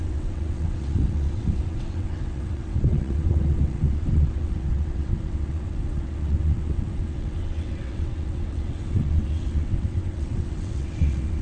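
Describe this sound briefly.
Moving vehicle: a steady low rumble with irregular wind buffeting on the microphone and a constant low hum.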